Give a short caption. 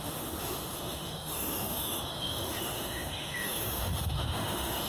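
Outdoor park ambience: scattered bird chirps and faint distant voices over a low hiss.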